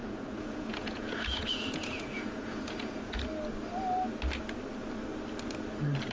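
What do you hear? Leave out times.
Scattered computer keyboard key presses and mouse clicks at irregular intervals, over a steady low background hum.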